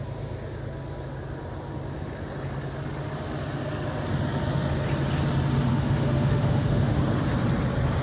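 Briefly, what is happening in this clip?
Kenya Railways diesel locomotive hauling a freight train as it approaches: a low engine drone with a steady whine grows louder.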